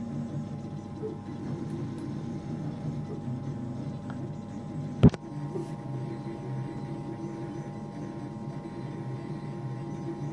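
Up Mini 2 3D printer running mid-print: the print-head motors churn in shifting low tones over a steady hum. One sharp click about halfway through.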